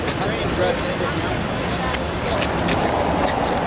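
Indistinct voices of people talking in the background over a steady low rumble, with a few faint clicks.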